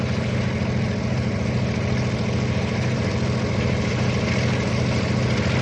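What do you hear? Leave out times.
EMD GR12 diesel-electric locomotives' two-stroke diesel engines working as a freight train approaches, a steady low engine note growing steadily louder as it nears.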